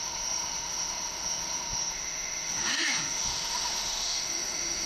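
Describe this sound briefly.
Stepper motors of a small CNC laser engraver whining as they drive the laser head through an engraving job, steady tones of a few pitches switching on and off as the axes move.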